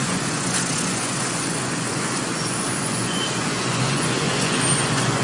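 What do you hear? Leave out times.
Steady outdoor background hiss with a low hum that fades in and out, like distant road traffic.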